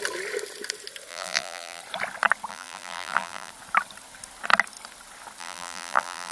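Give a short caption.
Muffled water sound through a waterproof action camera underwater, with scattered sharp clicks and pops.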